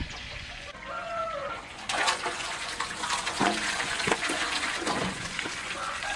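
Water running from an open pipe into a steel basin, starting about one and a half seconds in, with splashes as tomatoes are tipped into the basin from a woven basket.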